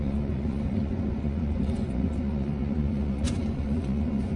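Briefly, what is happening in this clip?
Steady low rumble and hum of a vehicle's idling engine and running air conditioning, heard inside the cab.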